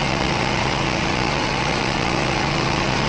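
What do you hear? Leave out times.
Steady room noise: an even hiss with a low hum underneath, unchanging throughout.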